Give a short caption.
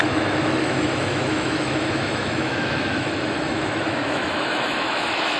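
Airbus A300-600ST Beluga's General Electric CF6-80C2 turbofans running loud on the runway, with a steady high fan whine.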